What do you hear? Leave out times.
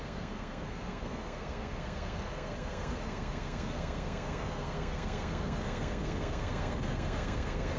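DB class 212 (V100) diesel-hydraulic locomotive running light, its V12 diesel engine growing steadily louder as it approaches and passes close by. Shortly before it passes there are a few sharp clicks and a brief wheel squeal, and the engine sound jumps up suddenly as the locomotive draws level.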